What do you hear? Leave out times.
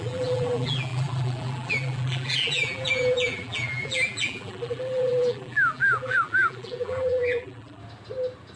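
Caged songbird singing in short rising chirps and bursts of rapid clicking notes, a voice its keeper calls still hoarse.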